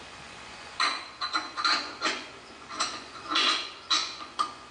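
A small steel cable pulley and its bolt clinking and rattling against a welded steel bracket as they are fitted in by hand: about ten sharp metallic clinks, starting about a second in.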